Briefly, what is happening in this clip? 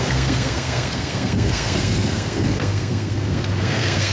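A fishing boat's engine runs at speed under wind buffeting the microphone and water rushing along the hull.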